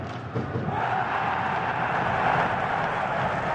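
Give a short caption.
Ice hockey arena crowd cheering as a goal is scored.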